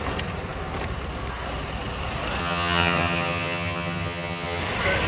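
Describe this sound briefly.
Golf cart driving along a street.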